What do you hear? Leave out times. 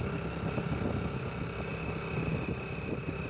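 Motorcycle engine running at riding speed, with wind rushing over the microphone.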